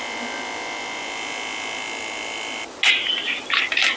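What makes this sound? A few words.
tattoo machine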